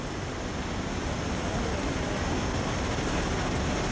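Steady outdoor background noise, a low rumble with hiss, growing slightly louder through the pause.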